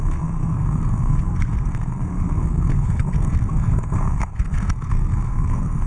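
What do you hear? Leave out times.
Steady wind rush and road rumble on a handlebar-mounted camera as a mountain bike rides over wet road.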